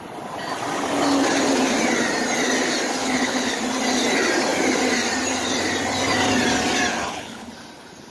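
Amtrak passenger train passing close by at speed: the locomotive and a string of single-level passenger cars rush past with a loud wheel-on-rail roar that swells about half a second in and dies away near the end.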